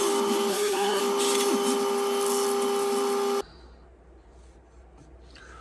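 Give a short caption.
Woodturning lathe running with a steady motor whine while a spinning wood-and-resin bowl is sanded.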